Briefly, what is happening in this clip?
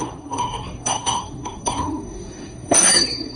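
Metal clinking and tapping: small ringing taps.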